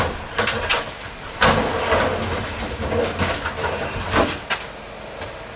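A handful of sharp knocks and bumps with some scraping, as a hard plastic rooftop cargo box is shifted and lifted out of a pickup truck's bed.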